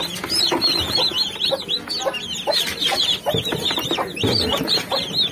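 A brood of newly hatched chicks peeping continuously, many short high cheeps a second overlapping, with lower clucking beneath. A couple of soft knocks sound about three and a half and four and a half seconds in.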